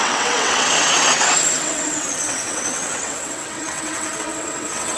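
Electric pusher motor and propeller of an RC model plane spooling up for takeoff: a rising whine that climbs for about a second and a half, then wavers down and back up with the throttle as the plane flies. A rush of noise accompanies the run-up.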